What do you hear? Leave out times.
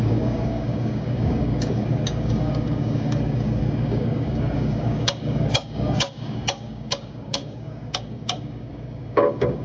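Hand tools clicking and tapping on a forklift engine's fasteners during a head gasket teardown.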